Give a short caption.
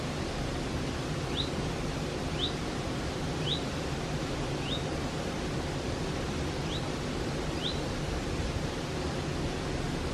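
Mountain stream flowing over rocks, a steady rushing water noise.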